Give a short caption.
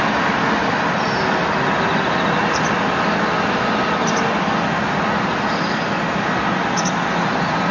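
Steady airport background noise, the distant running of aircraft engines.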